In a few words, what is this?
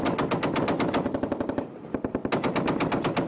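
machine gun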